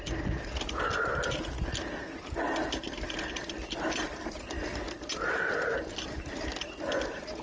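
A cyclist's heavy breathing in a regular rhythm, one breath about every one and a half seconds, while the bicycle rattles and clicks over rough gravel.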